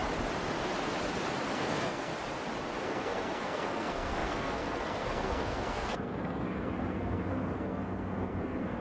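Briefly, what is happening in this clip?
Wind buffeting the microphone over waves on a choppy sea, with gusty low rumbles.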